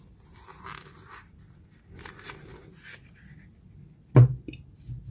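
Plastic lighter packaging handled: light rustling and scraping as a Zippo lighter is slid out of its display box and insert, then a sharp knock and two softer knocks as the box pieces are set down on a table.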